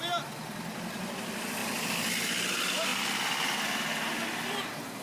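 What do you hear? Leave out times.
Caterpillar 950C wheel loader's diesel engine running while it holds a heavy compressor slung from its raised bucket.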